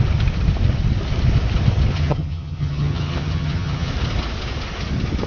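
Wind buffeting the microphone of a camera held at a moving car's window, over the car's running engine and road noise: a loud, steady rumble that eases briefly about two seconds in.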